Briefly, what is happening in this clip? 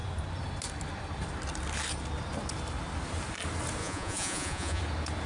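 A steady low vehicle rumble, with a few short scrapes and rustles from gloved hands feeding rebar tie wire through the filter mat and the storm-drain grate.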